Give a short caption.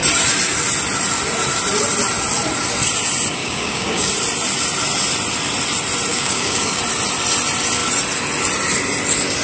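Steady hiss of a high-pressure water jet from a 3 HP induction-motor pressure washer blasting a wet concrete floor.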